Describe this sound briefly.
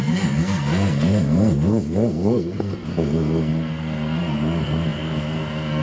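Rally car engine running at low speed.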